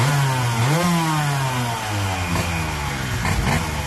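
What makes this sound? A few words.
scooter engine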